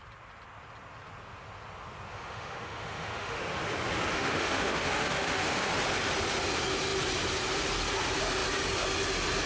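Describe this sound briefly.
Train passing close by.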